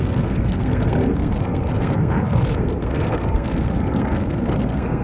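Steady low rumble of a submarine-launched missile's rocket motor as the missile climbs away, cutting off suddenly near the end.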